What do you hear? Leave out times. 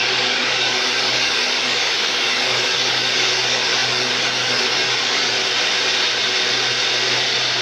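Belt grinder running with no work on it: the motor and the abrasive belt over its wheels make a steady whir with a low hum underneath, unchanging throughout.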